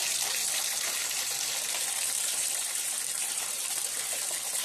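Bathtub tap running, water pouring steadily into the tub as it fills: an even, unbroken hiss.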